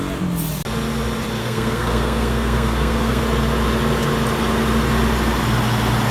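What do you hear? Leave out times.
Engine of a large armored eight-wheeled truck running with a steady low rumble.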